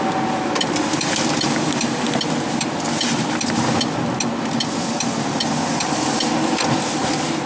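Car running, heard from inside the cabin, with a steady engine and road hum. A turn indicator ticks evenly about two to three times a second while the car turns, and stops a little before the end.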